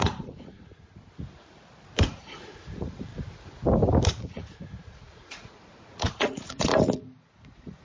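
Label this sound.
axe chopping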